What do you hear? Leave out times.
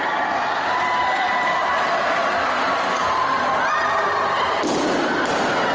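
Balloons popping one after another: about ten sharp bangs at irregular intervals as they are burst by being sat on. Underneath runs a crowd shouting and cheering.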